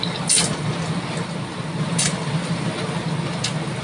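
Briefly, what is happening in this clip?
A person slurping and chewing noodles from a bowl of meatball soup: soft wet mouth sounds with about five short, sharp slurps, over a steady low hum.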